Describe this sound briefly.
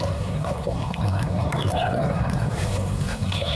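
Many short animal calls that rise and fall in pitch, over a steady low hum, with scattered light clicks from hands working a nylon fishing net.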